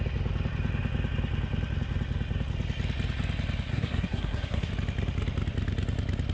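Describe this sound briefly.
Harley-Davidson Sportster Forty-Eight's 1200 cc V-twin running steadily through a Penzl V2 exhaust with its ball valve closed, the exhaust's quietest setting, with an even, pulsing beat.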